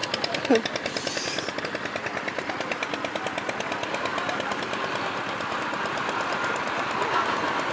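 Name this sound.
engine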